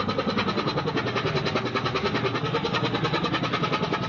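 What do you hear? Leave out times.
Cargo ship's diesel engine running steadily under way, a loud, dense rapid pulsing that fills the deck.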